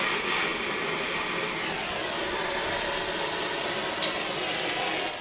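Handheld propane torch with a trigger-start head hissing steadily with its flame lit, shut off near the end, followed by a sharp click.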